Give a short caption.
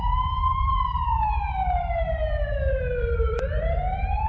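Siren wailing in a slow rise, fall and rise again over a low rumble, ending in a short loud burst of noise that cuts off abruptly.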